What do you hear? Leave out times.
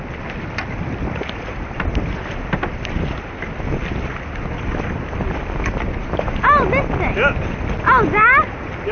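River water rushing and splashing around a racing canoe as it paddles through rough water, with wind buffeting the microphone.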